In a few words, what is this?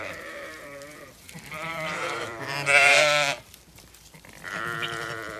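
sheep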